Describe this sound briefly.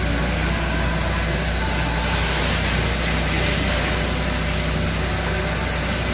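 Aerosol cleaner sprayed through a straw nozzle into the spark plug wells, hissing over a steady mechanical hum.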